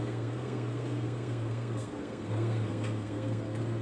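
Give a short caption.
Hino 260 JD dump truck's six-cylinder diesel engine running under load, heard from inside the cab while driving on a gravel haul road, its drone easing off and picking up again several times, with cab rattles and clicks.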